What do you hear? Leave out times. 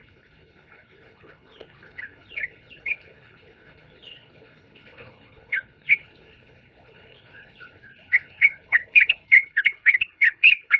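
Yellow-vented bulbul (trucukan) singing.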